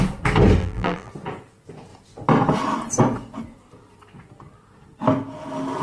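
Knocks and handling noise of a plastic tumbler and other objects on a kitchen worktop, with two sharp knocks a little after two seconds in as the tumbler is put down. A steady hum comes in about five seconds in.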